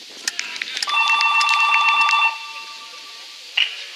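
A referee's pea whistle blown once, a single trilling blast of about a second and a half starting about a second in, signalling the penalty goal. A few faint knocks come just before it.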